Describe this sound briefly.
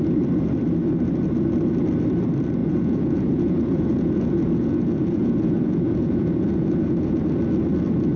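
Cabin noise of a Boeing 737-800 airliner: its CFM56-7B jet engines and the rush of air heard from inside, a loud, steady low drone with a faint whine above it.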